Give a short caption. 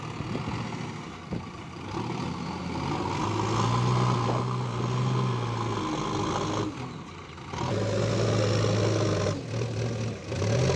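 JCB backhoe loader's diesel engine running under load, revving up and down repeatedly as the machine drives and works its front loader bucket, scooping and lifting a full load of soil.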